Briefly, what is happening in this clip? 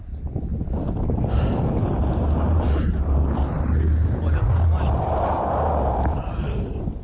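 Wind buffeting the microphone of a pole-mounted action camera on a rope jumper swinging on the rope, a rushing noise with deep rumble that swells and eases in long waves as the swing speeds up and slows.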